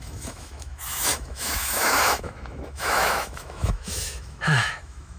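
A person blowing by mouth into the valve of a self-inflating sleeping pad to help it fill, several long puffs of air with breaths taken between them.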